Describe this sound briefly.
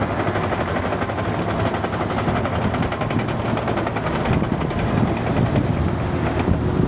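Liebherr R 926 crawler excavator's diesel engine running under changing load as it digs and swings.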